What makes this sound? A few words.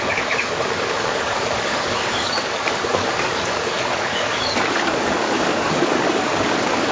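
stream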